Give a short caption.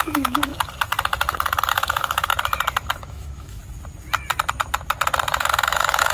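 Plastic push-along duck toy with flapping butterfly wings clicking rapidly as its wheels turn while it is pushed over grass.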